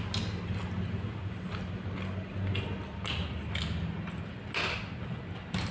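Small scattered clicks and ticks of someone eating with his hands, fingers picking apart roast chicken and rice and tapping the plate. The sharpest click comes about four and a half seconds in, over a faint steady low hum.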